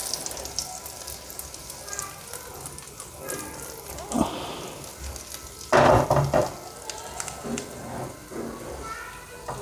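Oil sizzling and crackling in a nonstick pan as a tadka of cumin seeds, asafoetida, turmeric and degi mirch chilli powder fries, loudest at first, with a sudden louder burst about five and a half seconds in.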